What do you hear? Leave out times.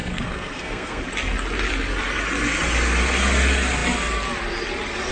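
A road vehicle passing on a wet street.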